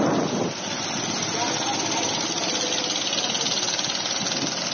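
Go-kart engines running as karts drive past on the track: a louder rush in the first moment as a kart goes by close, then a steady engine drone as they pull away down the straight.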